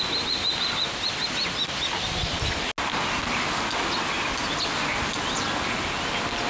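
A small songbird singing a quick run of high chirps, then scattered single notes, over open-air ambience. There are a couple of low thumps on the microphone and two very brief dropouts in the sound.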